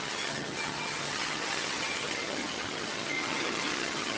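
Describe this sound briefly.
Heavy rain pouring down in a severe thunderstorm with strong wind, a loud, steady rush of noise.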